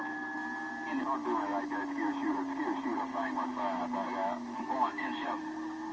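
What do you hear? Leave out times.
Yaesu transceiver's speaker receiving strong skip signals on CB channel 6 (27.025 MHz): garbled, warbling voices overlap beneath steady whistle tones, one of which slides slowly down in pitch.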